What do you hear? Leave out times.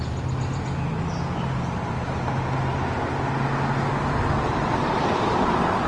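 Road traffic.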